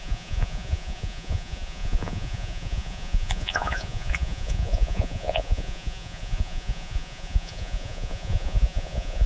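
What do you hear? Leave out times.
Muffled low rumble of stream current heard from underwater, with scattered sharp clicks and small knocks.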